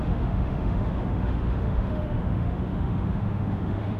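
Busy city street ambience: a steady rumble of passing traffic.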